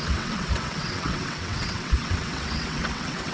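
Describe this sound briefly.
Steady hiss of light rain falling, with a high, steady insect trill over it.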